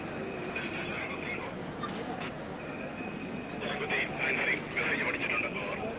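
A dense crowd of pilgrims pressing up temple steps: a steady din of many voices, with loud shouting between about four and five and a half seconds in.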